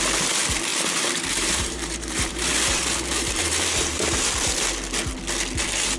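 Thin plastic shipping bag crinkling and rustling as it is handled, in irregular crackly bursts.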